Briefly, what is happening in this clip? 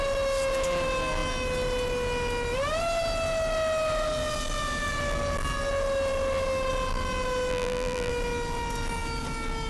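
Fire engine's siren heard from inside the cab, running as a mechanical wail.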